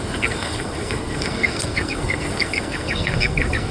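A small bird chirping: a quick, even run of short high chirps, about five a second, over a low wind rumble, with one sharp click about two seconds in.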